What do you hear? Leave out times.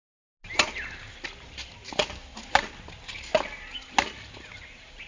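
Badminton rackets hitting a shuttlecock back and forth in a rally.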